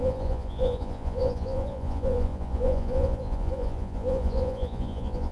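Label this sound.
pigeon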